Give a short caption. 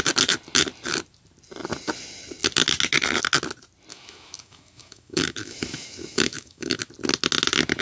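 Fingers pressing and rubbing on a calculator's circuit board and plastic case.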